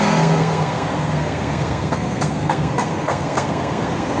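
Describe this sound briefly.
Motor vehicle traffic running and passing, its engine hum swelling and fading.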